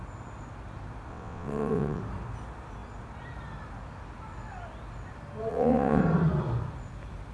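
Male Asian lion roaring: a short call about two seconds in, then a longer, louder call falling in pitch around six seconds in.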